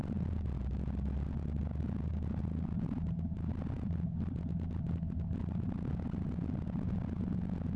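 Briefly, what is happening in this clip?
Engine of an open-top 4x4 running while it drives over a bumpy dirt track, the engine note rising and falling with the throttle.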